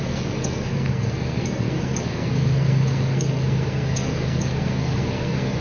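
A steady low hum that grows a little louder about two and a half seconds in, with faint, very short high ticks now and then.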